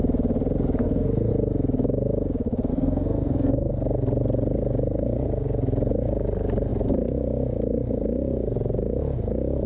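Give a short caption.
KTM 690 Enduro R's single-cylinder four-stroke engine running under way through a Wings exhaust with a large dB killer.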